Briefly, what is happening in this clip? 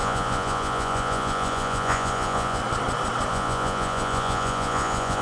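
Steady low hiss and hum of room tone, with faint soft clicks now and then from puffing on a briar tobacco pipe.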